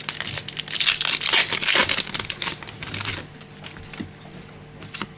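Foil wrapper of a Pokémon Battle Styles booster pack being torn open and crinkled, a run of crackly rips starting about a second in and dying away after about three seconds. One light click near the end.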